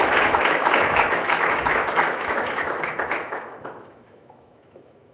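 Audience applauding after a speech, a dense patter of many clapping hands that dies away about three and a half seconds in.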